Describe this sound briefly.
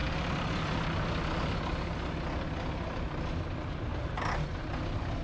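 1987 Volvo F12's 12-litre six-cylinder diesel idling steadily, with several short hisses of air.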